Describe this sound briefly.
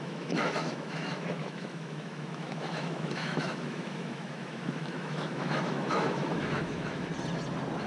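Toyota 4Runner crawling over rock and dirt: a steady rumble of engine and tyres, with several sharp knocks from the tyres on the rocks. It grows louder as the truck nears.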